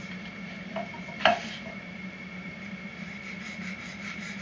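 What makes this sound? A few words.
bamboo reaming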